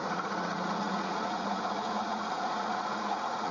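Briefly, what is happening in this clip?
1938 Bridgeport M-head milling machine taking a roughing cut with an end mill turning at about 1000 RPM, cutting steadily through a metal cylinder block under flood coolant. A loud, even whirr of spindle and cutter.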